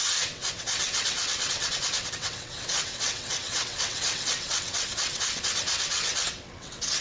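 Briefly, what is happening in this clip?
A sandpaper-covered block sanding a slot into a foam mold half, rubbed back and forth in rapid strokes.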